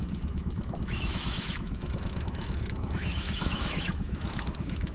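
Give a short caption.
Small boat's engine running steadily with a low rumble.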